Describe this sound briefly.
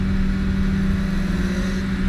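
Sport motorcycle engine running under way with a rushing wind noise, its pitch steady and slowly climbing.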